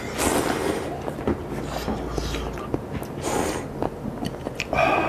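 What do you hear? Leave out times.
Two people slurping instant ramen noodles loudly and chewing, with several hissy slurps.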